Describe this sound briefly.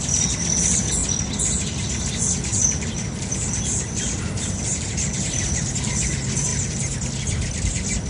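Hummingbirds chirping around the feeders: many short, high, thin chirps throughout.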